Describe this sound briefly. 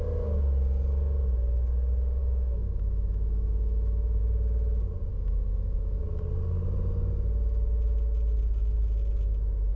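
Hemi V8 of a swapped Jeep Wrangler running steadily at low speed while the Jeep drives in low range through its 8HP70 automatic.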